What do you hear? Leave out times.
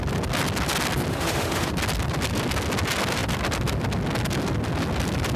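Steady wind rushing over the microphone of a motorcycle moving at around 100 km/h, with the bike's engine and road noise running underneath.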